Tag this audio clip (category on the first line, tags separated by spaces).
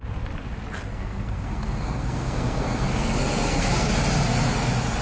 Sound effects > Vehicles
bus bus-stop Passing